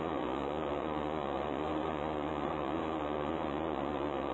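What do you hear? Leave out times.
A diesel truck engine idling with a steady, unchanging drone.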